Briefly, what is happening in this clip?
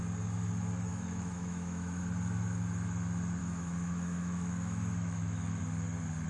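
An engine running steadily with a low, even hum.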